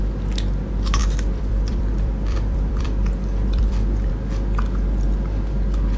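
Scattered small clicks and crackles of mouth and hand noises, over a steady low hum.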